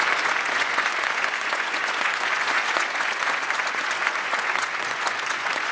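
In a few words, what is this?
audience applause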